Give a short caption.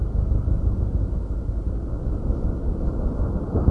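Motorcycle engine running with a fast, even pulse.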